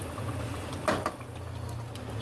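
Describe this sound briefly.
Mutton gravy simmering and bubbling in a pot under hot spinach purée on a low flame, over a steady low hum.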